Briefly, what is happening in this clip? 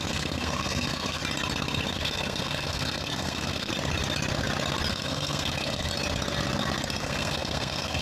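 Steady, loud engine noise of motorised river boats and launches, mixed with a hubbub of voices.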